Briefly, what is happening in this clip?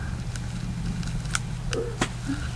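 A few faint, scattered clicks and taps over a low steady hum: quiet handling noise as the foam glider wing and its parts are moved about on the workbench.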